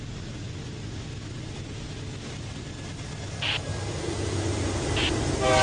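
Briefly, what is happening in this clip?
Diesel-hauled freight train rumbling past close by, wheels clattering on the rails.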